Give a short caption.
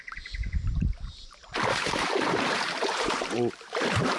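Water splashing as a hooked Australian lungfish thrashes in the shallow water at the creek's edge.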